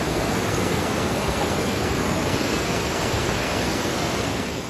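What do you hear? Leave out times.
Fast river rapids rushing over boulders.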